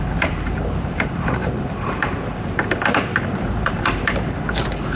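Small screwdriver clicking against the screws and plastic housing of an HVAC contactor while its cover screws are being backed out. Scattered light, sharp clicks come at uneven intervals, with a few bunched together about three and four seconds in.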